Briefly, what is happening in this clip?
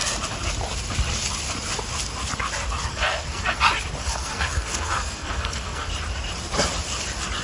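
American Bully dogs panting and snuffling as they move about in long grass.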